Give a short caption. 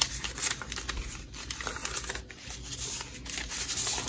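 Paper banknotes handled and counted by hand: crisp rustling and irregular flicks and clicks as a stack of bills is fanned and thumbed through.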